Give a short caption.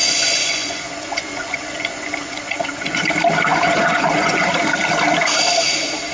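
Scuba regulator breathing heard underwater.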